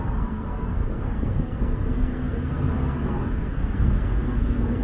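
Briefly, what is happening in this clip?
City street traffic: road vehicles running by.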